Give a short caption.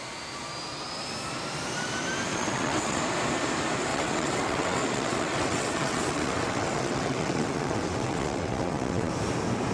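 Jet airliner engines in three cut-together stretches.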